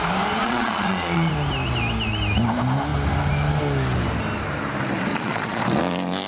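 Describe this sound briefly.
Rally car engine worked hard, its revs climbing and dropping sharply over and over as it is driven flat out through the gears and lifts for corners.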